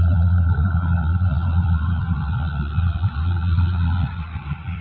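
Steady low engine hum of a CSR SDA4 diesel locomotive approaching at the head of a freight train, with a faint steady higher tone above it.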